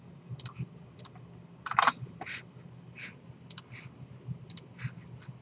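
Scattered, irregular clicks of a computer mouse and keyboard keys as CAD software is worked, with one louder clack about two seconds in.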